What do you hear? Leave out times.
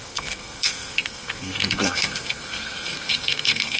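Steel screwdriver clicking and scraping against the plastic housing and the metal-backed cleaning blade of a Konica Minolta DR-311 drum unit as the blade is pried up. It makes a run of small irregular clicks and rattles.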